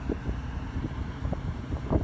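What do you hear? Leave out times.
Combine harvester engine running steadily under load while harvesting wheat, a constant low hum, with gusts of wind buffeting the microphone.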